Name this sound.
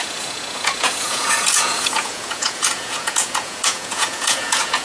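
screwdriver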